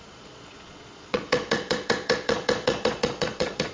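Steel pin punch tapped quickly and lightly with a small hammer, driving the magazine-band pin of a Winchester 1873 rifle back into place. After a quiet second or so, a fast even run of metallic taps begins, about seven a second, each with a short bright ring.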